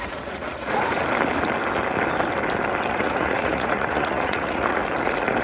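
A pot of rice in liquid bubbling at a simmer, a steady bubbling hiss that grows louder about half a second in.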